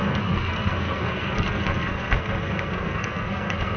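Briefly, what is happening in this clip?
G scale model tram running on its track, heard from on board: a steady low hum from its electric motor drive with a fine crackling rattle of wheels on the rails.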